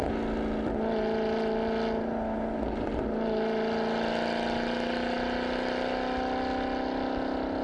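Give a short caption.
Dodge Charger Hellcat's supercharged 6.2-litre Hemi V8 through a Corsa Xtreme exhaust, heard right at the tailpipe.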